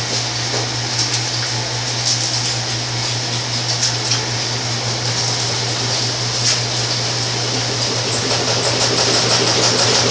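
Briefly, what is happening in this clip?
Steady mechanical hum with an even hiss, like a fan or air-conditioning unit running, with scattered faint clicks.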